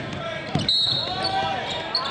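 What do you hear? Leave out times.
Basketball being dribbled on a hardwood gym floor amid the chatter of a crowd of voices.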